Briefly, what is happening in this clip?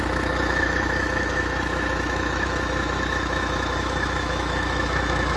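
Detroit Series 60 12.7 L DDEC-4 inline-six diesel, warmed up, idling steadily on a run stand.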